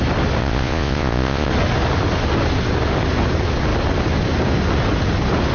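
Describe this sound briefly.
A 2000 Cessna 172SP's four-cylinder Lycoming engine and propeller running steadily, heard as a constant low drone inside the cabin.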